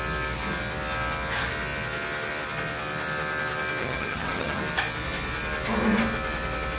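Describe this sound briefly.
Electric pet grooming clippers running with a steady buzz as they shave a large dog's coat, with a few light taps along the way.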